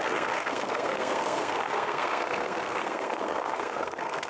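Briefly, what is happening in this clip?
Skateboard wheels rolling steadily over rough, cracked concrete.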